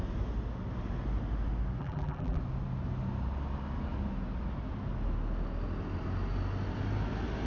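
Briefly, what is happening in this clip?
Road traffic on a city street: a steady hum of car engines and tyres.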